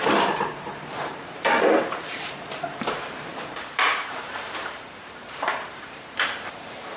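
Knife cutting through the crust of a baked artisan loaf, the crust cracking in a string of short bursts, the loudest about one and a half seconds in.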